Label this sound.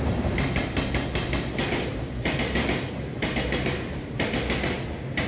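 freight train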